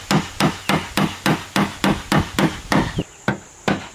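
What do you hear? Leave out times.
Claw hammer driving nails into wooden boards.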